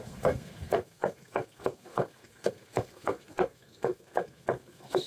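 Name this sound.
machete chopping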